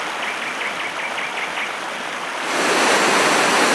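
Rushing mountain river: a steady wash of water that grows louder and brighter about two-thirds of the way in, as churning white water. About half a second in, a quick run of about seven high chirps lasts for a second and a half.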